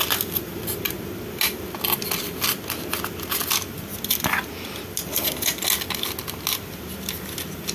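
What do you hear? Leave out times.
Hard plastic clicks and light handling noise as a Mini 4WD's plastic body shell is pressed onto its chassis. A few scattered sharp snaps.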